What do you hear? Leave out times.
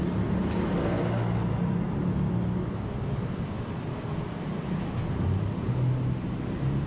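Steady road traffic, with cars and buses passing and the rumble swelling a few times as vehicles go by.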